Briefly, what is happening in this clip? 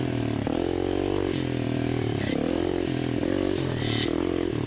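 Kawasaki dirt bike engine ridden hard on a trail, its pitch rising and falling as the throttle opens and closes through the turns.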